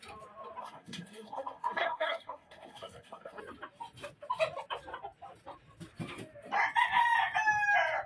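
A caged rooster crows once, loudly, about six and a half seconds in, the call lasting about a second and a half. Before it, chickens give shorter clucking calls, with scattered knocks and clatter.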